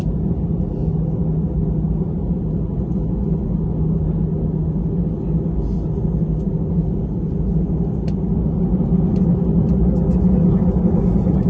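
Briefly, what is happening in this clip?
Cabin noise of an Airbus A320 taxiing, engines at idle.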